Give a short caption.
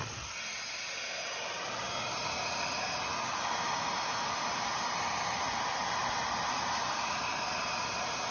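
Aerosol spray paint hissing in a steady stream onto a lure blank, over a spray booth's exhaust fan running loudly.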